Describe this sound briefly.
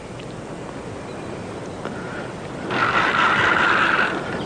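Fishing reel whirring in two spells.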